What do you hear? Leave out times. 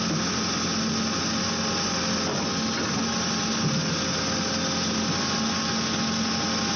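Vermeer D80x100 horizontal directional drill rig running steadily, its engine and hydraulics giving a constant drone with a steady high whine on top.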